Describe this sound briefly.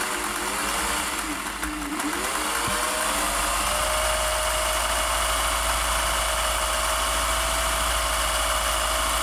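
Singer 401A sewing machine stitching a row of pattern stitch.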